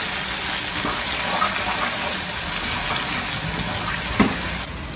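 Onion and tomato-and-pepper-paste sauce sizzling in a frying pan while a wooden spoon stirs it, the burner just switched off. A single knock about four seconds in, and the hiss cuts off near the end.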